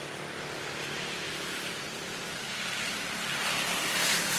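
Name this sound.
vehicle engine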